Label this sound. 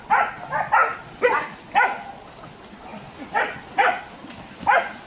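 dog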